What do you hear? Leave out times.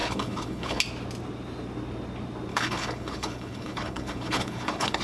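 Metal kitchen tongs clicking and scraping against an aluminium foil packet and a plate as food is served, with the foil crinkling.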